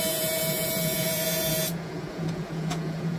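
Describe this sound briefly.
AC TIG welding arc on aluminium from an Everlast Typhoon 230 inverter welder.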